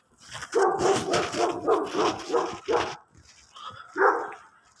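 A dog barking: a quick run of about seven barks, about three a second, then one more bark near the end.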